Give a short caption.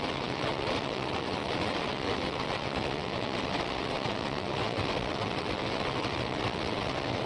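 River rapids: whitewater rushing past, a loud, steady wash of water noise that does not change.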